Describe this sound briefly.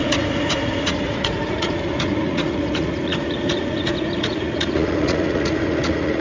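Travelling hose-reel irrigator watering.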